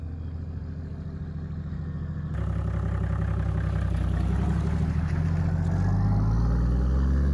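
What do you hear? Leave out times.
Toyota 1HD-FTE turbo-diesel straight-six in a Landcruiser 105 series, driving off and accelerating.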